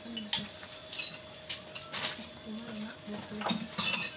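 Several sharp metallic clicks and clinks as a high-pressure gas regulator is pushed onto the valve of a small LPG cylinder and locked in place, the loudest a little after four seconds in.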